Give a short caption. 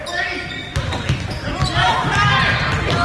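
Basketball game on a hardwood gym court.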